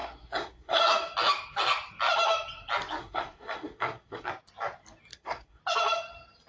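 A flock of flamingos calling: a rapid run of short, overlapping honking calls, two or three a second, thinning out toward the end.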